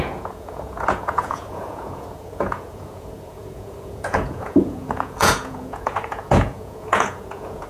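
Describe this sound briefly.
Scattered clicks, taps and knocks from a laptop being handled on a glass tabletop as it is turned over and its lid opened.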